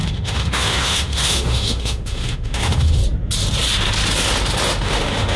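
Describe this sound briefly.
Aluminium foil crinkling and rustling as it is folded and crumpled by hand around a piece of meat, in irregular bursts.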